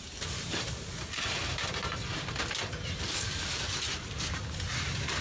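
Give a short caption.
Handling noise as a long stovepipe is fed up through a canvas lavvu tent: scattered rustles of tent fabric and light knocks and scrapes of the pipe.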